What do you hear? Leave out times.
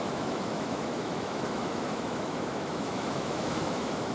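Steady rushing outdoor noise, even throughout, with no distinct sounds standing out.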